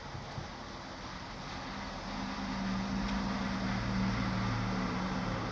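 A motor vehicle's engine hum that swells in about two seconds in and holds steady, over a constant background hiss.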